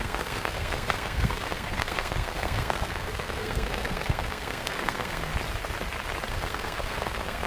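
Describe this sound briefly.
Heavy rain pouring steadily on floodwater and on an umbrella close by: an even hiss with many small drop hits.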